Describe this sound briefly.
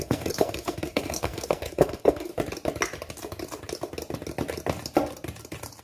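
Wire whisk beating butter, sugar and egg batter by hand in a stainless steel bowl: a fast, steady run of clicking, scraping strokes against the metal as the mixture is creamed and aerated.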